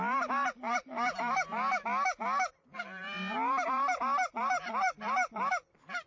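Hunters' goose calls blown close by: a rapid string of honks and clucks, about three a second, each sweeping up in pitch, with short breaks near the middle and shortly before the end. It is calling to bring in an approaching flock.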